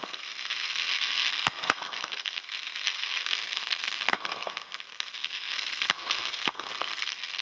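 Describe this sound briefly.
Black Cat Razor Wire 12-shot consumer fireworks cake firing.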